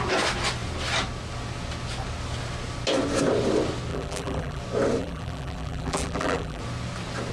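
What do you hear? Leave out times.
Hands working inside an open furnace cabinet: scattered knocks and rattles of parts and panel being handled, about seven in all.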